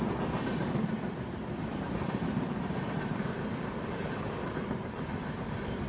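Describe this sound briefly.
Long train of LHB passenger coaches passing close by at speed: a steady, loud rumble and rattle of wheels on rail.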